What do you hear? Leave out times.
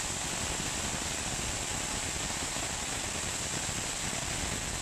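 Strings of Chinese firecrackers going off in a dense, continuous crackle of rapid bangs.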